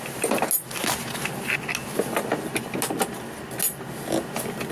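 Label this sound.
hand handling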